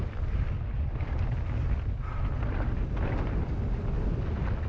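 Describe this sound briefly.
Wind buffeting a helmet-mounted camera's microphone as a mountain bike rides the trail, a loud rumble with scattered rattles from the bike over rough ground.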